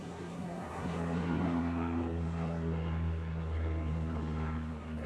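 Twin-turboprop Canadair amphibious water bomber flying low overhead: a steady propeller drone with several held tones, growing louder about half a second in.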